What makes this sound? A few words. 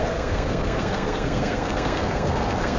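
rushing noise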